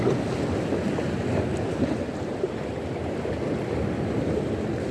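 Waves of a rough sea washing on the shore, a steady rushing noise.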